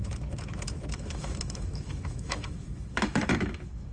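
Ratchet wrench clicking in fast runs while an 8mm bolt is backed out, with a few louder metallic clinks about three seconds in.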